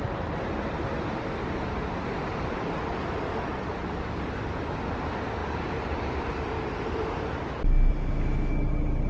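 Steady rushing noise of a regional train passing along the line with river water and wind, a faint wavering tone in it. About seven and a half seconds in it cuts abruptly to the louder, low steady hum of a bus interior with a thin high whine.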